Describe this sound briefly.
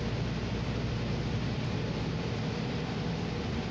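Cabin noise inside a New Flyer XD40 diesel city bus under way: a steady engine drone mixed with road noise.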